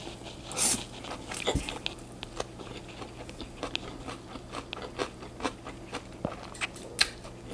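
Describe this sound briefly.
Close-up eating sounds: a person slurping in a mouthful of stir-fried noodles.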